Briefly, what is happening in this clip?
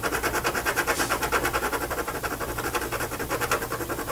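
Pencil shading on paper.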